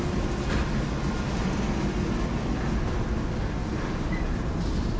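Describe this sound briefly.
Steady low rumble of wheeled suitcases and footsteps on the floor of an airport jet bridge.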